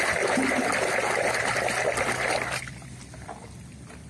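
A hand swishing a toy through a plastic basin of muddy water, with sloshing and splashing that stops suddenly about three seconds in, leaving faint trickling and drips.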